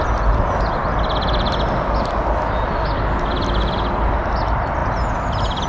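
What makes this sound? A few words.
birdsong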